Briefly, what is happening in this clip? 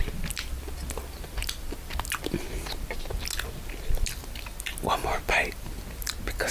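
Close-miked chewing of lasagna, with sharp wet mouth clicks scattered throughout.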